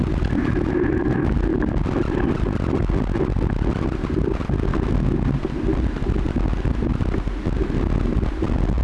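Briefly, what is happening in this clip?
Wind buffeting the microphone, with a motorcycle running at low speed underneath.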